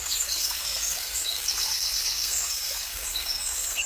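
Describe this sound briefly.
Small birds chirping in short, repeated calls over a steady rush of running water.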